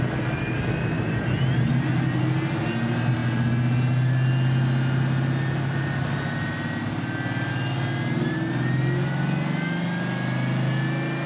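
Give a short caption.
Supercharged 4.6-litre V8 of a 2003 Mustang Cobra with a Kenne Bell 2.8H twin-screw supercharger, running with the hood up: a steady idle with a high whine over the engine note.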